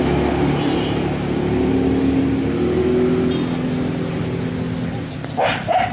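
A motor vehicle's engine running as it passes on the road, its hum slowly shifting in pitch and fading away over about five seconds. Near the end, two short sharp sounds come in quick succession.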